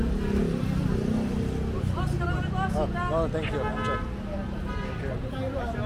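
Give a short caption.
Street ambience: a steady rumble of passing cars and motorcycles.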